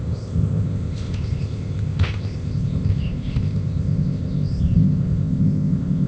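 Low, steady motor hum in the background, growing a little louder about four seconds in, with a few faint high bird chirps.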